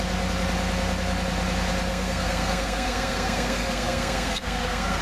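A 2016 Chevrolet Silverado 1500's 5.3-litre V8 idles steadily at a raised idle of about 1,200 rpm soon after starting, with the coolant still cool at about 104 °F.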